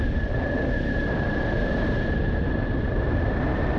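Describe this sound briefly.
Wind rushing over the microphone with a Kawasaki Ninja 400's parallel-twin engine running at road speed.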